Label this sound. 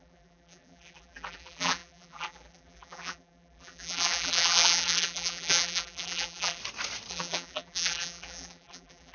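tissue paper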